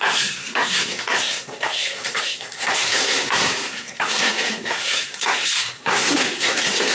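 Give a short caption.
A plastic squeegee rubbed in short strokes over a self-adhesive marble-pattern sheet on a kitchen slab, smoothing it down.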